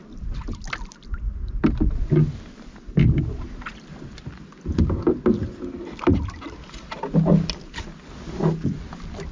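Small boat moving on the water: irregular splashing and water sloshing, with several sharp knocks against the boat.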